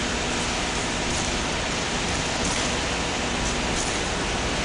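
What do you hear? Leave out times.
Steady rumble and hiss of a moving vehicle: road and tyre noise.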